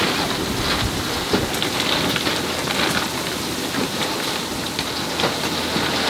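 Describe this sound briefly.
Wood fire burning in a clay hearth under a cooking pot, with a steady soft crackle and a few sharper pops.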